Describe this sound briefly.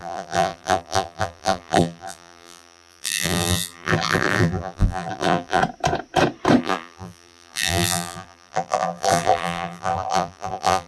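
Small screwdriver backing Phillips screws out of a router's aluminium shield can: runs of quick, light clicks and taps of metal on metal.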